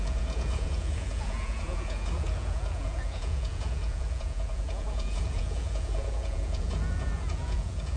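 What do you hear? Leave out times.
Staged heavy rain pouring down onto a show pool: a steady, loud rushing with a deep rumble under it, and audience voices over it.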